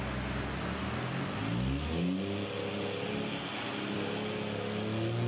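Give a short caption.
A tuned BMW 435i's turbocharged 3.0-litre straight-six is run on a chassis dyno through an ARMYTRIX valve-controlled exhaust.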